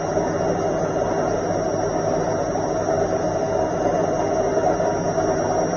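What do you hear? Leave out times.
Indesit front-loading washing machine on its spin cycle: a steady whir and hum from the spinning drum and motor, with a thin high whine over it.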